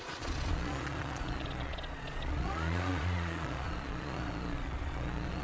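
Car engine starting abruptly, then revving, its pitch rising and falling a couple of times before it runs steadily.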